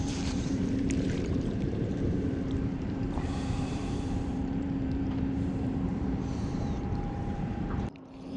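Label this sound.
boat engine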